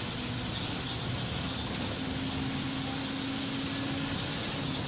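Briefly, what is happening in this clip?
Mercedes-Benz OF-1722M bus's OM-924 LA four-cylinder inline diesel running, with a steady loud rumble and a constant rattle.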